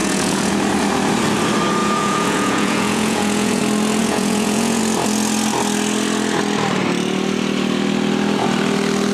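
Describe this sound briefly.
Modified racing lawn mower engines running hard as several mowers lap a dirt oval, their pitch stepping up and down as they throttle and pass.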